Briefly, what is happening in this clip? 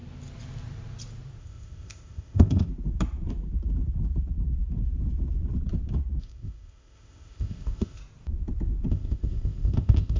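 Scattered plastic clicks and knocks from a mechanical keyboard being handled and worked on to open its case, over a low rumble that comes and goes.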